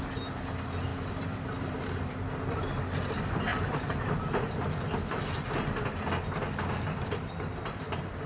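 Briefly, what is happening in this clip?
JCB tracked excavator's diesel engine running steadily under load, with occasional sharp clanks and knocks from the bucket working rock.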